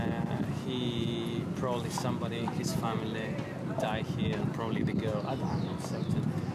Monte Alegre, Valparaíso, Chile - ghost
restaurant owner talking about hearing ghost
Región de Valparaíso, Chile, 3 December 2014, ~15:00